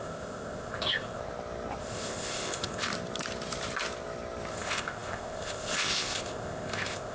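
Ragdoll kitten giving one short, falling mew about half a second in, then faint crinkling and rustling of brown packing paper in short bursts as it pounces and plays on it.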